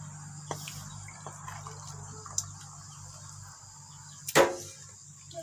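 Crickets chirring steadily over a low hum that stops near the end, with light clicks of a hand working rice on a plate. About four and a half seconds in comes a sharp, ringing knock as a ceramic mug is lifted off the wooden table.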